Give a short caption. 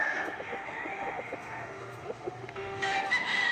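Gamefowl roosters crowing.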